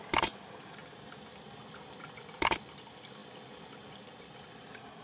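Gram-flour batter (besan whisked in water) poured from a jug into a pot of fried masala, a steady liquid pouring noise. Two sharp knocks cut through it, one about half a second in and one between two and three seconds in.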